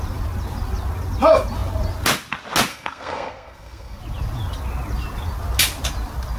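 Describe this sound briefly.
A short shout.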